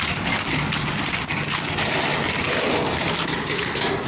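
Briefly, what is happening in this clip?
Footsteps crunching on a gravel path and grass, steps in quick succession with crackly rustling.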